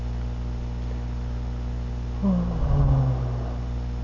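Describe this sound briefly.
Steady low electrical mains hum picked up by the recording microphone.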